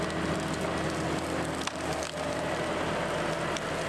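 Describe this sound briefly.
John Deere 5075E tractor's diesel engine running steadily under load while its grapple crushes and drags dead brush and tree limbs, with branches cracking and snapping again and again.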